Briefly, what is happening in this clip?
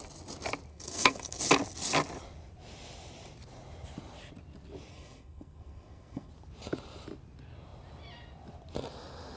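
A plastic irrigation valve box being worked into its hole over solenoid valves: irregular scrapes, knocks and gravel crunching.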